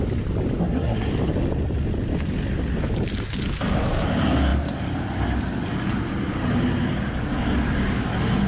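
Toyota Land Cruiser 4x4 engine running at low speed as it crawls along a muddy trail, with wind buffeting the microphone. The sound changes about eight and a half seconds in.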